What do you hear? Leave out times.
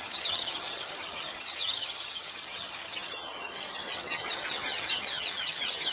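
Wind chimes tinkling now and then over a continuous background of high, rapid chirping, like a nature-ambience track.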